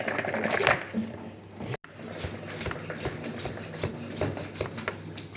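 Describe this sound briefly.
Kitchen knife chopping red bell pepper on a wooden cutting board: a quick, uneven run of knocks as the blade meets the board.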